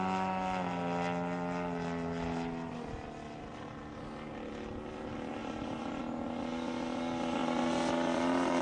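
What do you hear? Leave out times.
RCGF 55cc two-stroke gas engine and propeller of a giant-scale RC aerobatic plane in flight, its note dipping and climbing in pitch several times as it flies.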